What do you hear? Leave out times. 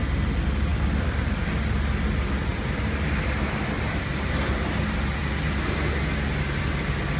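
Chencan 1325 CNC router running.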